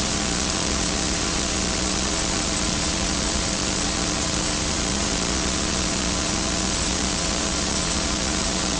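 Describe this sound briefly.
Steady electrical mains hum with a layer of hiss, unchanging throughout, with no other sound standing out.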